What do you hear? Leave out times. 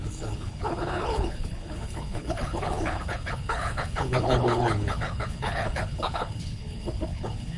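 Chickens clucking off and on in short wavering calls.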